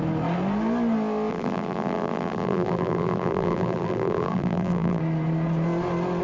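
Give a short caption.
Peugeot 106 rally car engine heard from inside the cabin, pulling away hard from the stage start and accelerating through the gears. The revs climb and drop sharply again and again at each gear change and lift.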